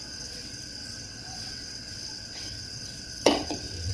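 Steel spoon stirring milk tea in a steel pot, with one sharp clink of the spoon against the pot about three and a half seconds in. A steady high-pitched whine runs underneath.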